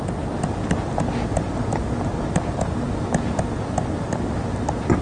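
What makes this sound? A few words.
stylus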